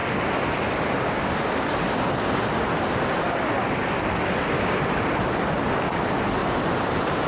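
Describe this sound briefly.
Surf breaking and washing up a shingle beach, a steady rush of waves that swells and eases a little, with some wind on the microphone.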